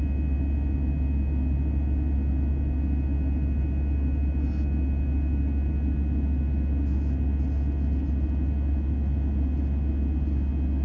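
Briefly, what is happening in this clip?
Airbus A320 cabin noise during the climb-out: a steady jet-engine and airflow rumble, heavy in the low end, with a few faint steady whines above it.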